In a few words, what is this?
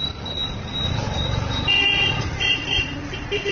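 auto-rickshaw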